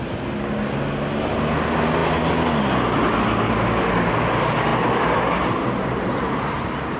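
A motor vehicle driving past on the street: tyre and engine noise swell, peak about two and a half to four and a half seconds in, then fade away, and its low engine note drops in pitch as it goes by.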